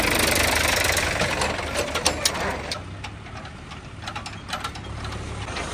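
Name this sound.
tractor engine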